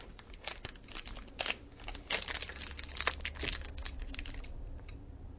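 Packaging crinkled and rustled by hand, a run of irregular sharp crackles that dies down about four and a half seconds in.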